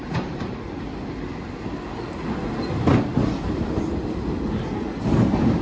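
R46 subway train arriving and rolling past close by: a steady rumble of steel wheels on rail that grows louder, with heavier clacks of wheels over rail joints about three seconds in and again near the end.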